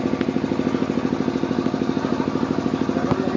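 A small engine running steadily close to the microphone, with a fast, even pulse. Two sharp knocks come near the end.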